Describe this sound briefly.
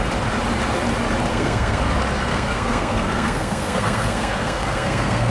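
HO-scale model passenger coaches rolling along the track: a steady rumbling rattle of small metal wheels on the rails, with a faint low hum.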